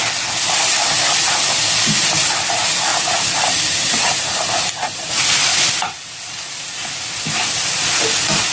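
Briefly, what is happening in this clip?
Shredded cabbage, eggs and multigrain rice sizzling in a frying pan while a spatula stirs and scrapes them.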